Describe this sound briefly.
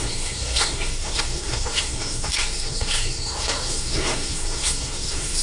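Close-up eating sounds of fish curry and rice eaten by hand.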